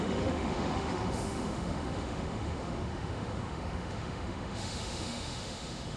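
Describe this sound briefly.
Articulated electric tramcars of the 830 series running on street track: a steady running noise with a low hum, the wheels squealing at a high pitch now and then, and occasional clicks over the rail joints.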